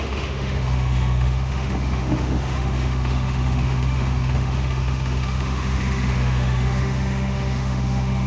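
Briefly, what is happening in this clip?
Diesel tractor engines idling close by: a steady low drone whose note shifts a few times.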